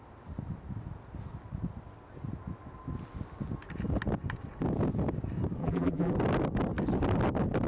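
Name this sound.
turboprop airliner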